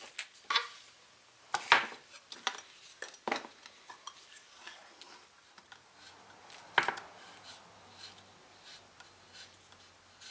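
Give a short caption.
Steel putty knife scraping and tapping against a wooden table frame as putty is pressed into cracks in the joints: an irregular run of short scrapes and clicks.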